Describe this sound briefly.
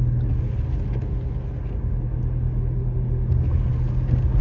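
A car driving at low speed, heard from inside the cabin: a steady low engine hum over rumbling tyre and road noise.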